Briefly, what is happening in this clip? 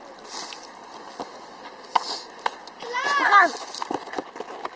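Children's voices calling and shouting during a game of football, with a few sharp knocks of the ball being kicked.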